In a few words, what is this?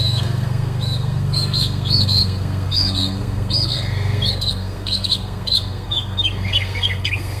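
bird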